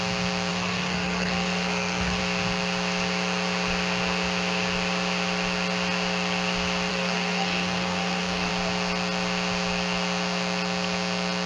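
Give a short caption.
Steady electrical mains hum with many overtones.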